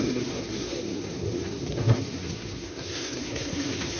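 Jerk chicken sizzling on a charcoal grill grate, a steady crackle, with one short low bump about two seconds in.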